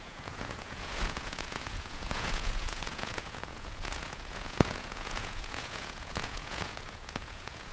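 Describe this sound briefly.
Heavy rain falling, with a dense hiss of many drops hitting close by that swells and eases a few times.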